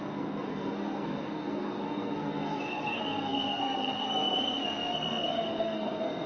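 BTS Skytrain electric train slowing as it pulls in, its motor whine falling steadily in pitch. A high steady squeal joins it from about two and a half seconds in and fades about three and a half seconds later.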